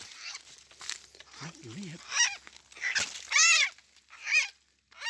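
Chinese francolin calling: three or four loud, harsh, arched notes about a second apart, starting about two seconds in. Before them comes a crunching, brushing noise.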